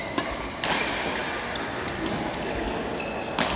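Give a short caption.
Badminton rally: several sharp cracks of rackets striking the shuttlecock.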